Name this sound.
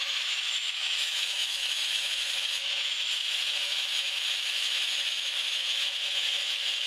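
angle grinder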